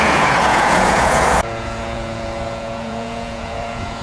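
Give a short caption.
Loud rush of wheel and air noise from a CrossCountry InterCity 125 high-speed train passing through a station at speed.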